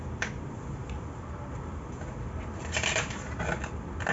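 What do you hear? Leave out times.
Pages of a paper CD booklet being turned and handled, with scattered soft rustles and sharp little clicks at irregular intervals.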